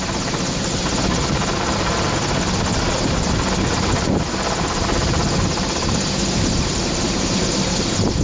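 News helicopter's engine and rotor running steadily on a rooftop helipad, about to take off.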